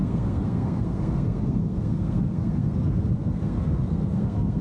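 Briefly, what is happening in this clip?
Steady low rumble of a car driving, with wind buffeting a microphone on the car's roof.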